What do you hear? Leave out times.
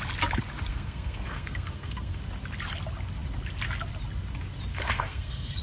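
Hooked fish splashing and thrashing at the water surface in short, irregular bursts while being played toward a landing net, over a steady low rumble of wind on the microphone.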